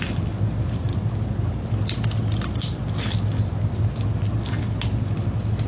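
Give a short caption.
Sticky orange slime being squeezed and pulled apart in the hands, giving irregular wet clicks and pops.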